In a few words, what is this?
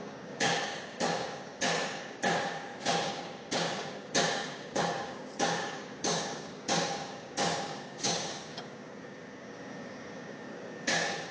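metal tapping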